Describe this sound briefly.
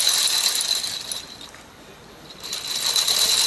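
Motorized skateboard with rotating mechanical metal feet in place of wheels, its electric drive and stepping mechanism running steadily with a high whine.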